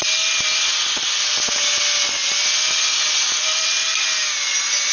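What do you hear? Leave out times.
Angle grinder with a wire wheel running steadily against a rusty steel truck frame, a constant motor whine under a harsh scrubbing hiss as rust and old paint are buffed off.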